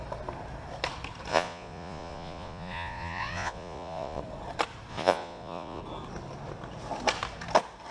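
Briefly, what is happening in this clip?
Skateboard wheels rolling on flat concrete, broken by sharp cracks of the tail popping and the board landing, in pairs several times as flatground flip tricks are tried.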